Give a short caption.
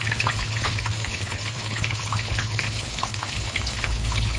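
Battered vegetable fritters deep-frying in hot oil in a wok: a steady sizzle with dense crackling. A steady low hum runs underneath.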